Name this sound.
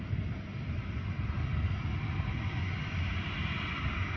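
turboprop airplane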